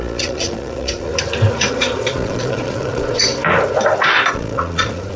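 Teaspoon clicking and scraping against a small dish while mashing squid ink sacs in a little broth, with two louder scrapes about three and a half and four and a quarter seconds in.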